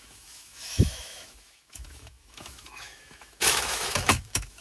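Handling sounds inside a car cabin: a heavy thump about a second in, then a burst of crackling and clicking near the end.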